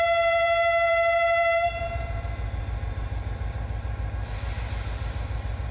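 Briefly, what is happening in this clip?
Horn of a Pakistan Railways HGMU-30 (GE U30C) diesel-electric locomotive.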